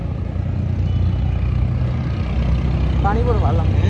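Low, steady engine rumble of street traffic that grows louder over the first second or two, with a short burst of voice about three seconds in.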